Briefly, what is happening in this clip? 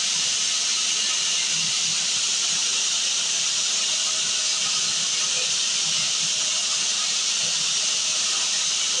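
Hydraulic idiyappam press running.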